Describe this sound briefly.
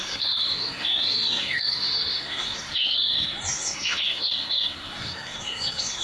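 Several wild songbirds singing and calling at once, a dense overlapping mix of high chirps, trills and whistles.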